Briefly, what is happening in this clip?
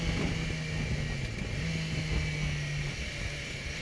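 BMW S1000XR's inline-four engine running on the road.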